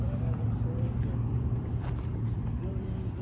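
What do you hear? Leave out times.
Insects droning steadily at a high pitch, over a low steady hum and faint distant voices.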